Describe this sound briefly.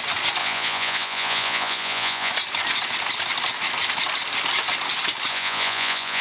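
Antique single-cylinder horizontal stationary gas engine running steadily, with dense rapid mechanical clicking from its moving parts.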